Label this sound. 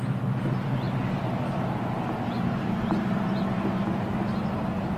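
diesel locomotive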